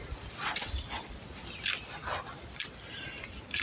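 Hand pruning clippers snipping through oregano stems, four sharp cuts about a second apart. A high insect trill sounds at first and stops about a second in.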